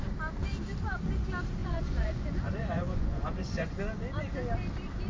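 A vehicle driving, with a steady low rumble, and indistinct voices over it.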